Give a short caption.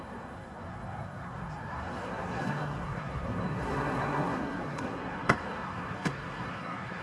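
2017 Jeep Grand Cherokee power liftgate closing.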